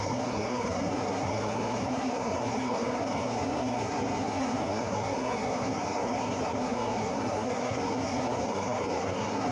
Recordist: Saso Puckovski
Description: Outdoor ventilation spot, near a ping pong table, behind the building. Industrial sound and ping pong game in the background. Recorded with ZOOM H2N Handy Recorder.
Nida, Lithuania, August 2016